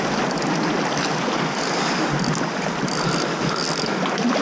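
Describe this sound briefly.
Sea water washing against the rocks at the water's edge, with wind on the microphone and a few faint short ticks.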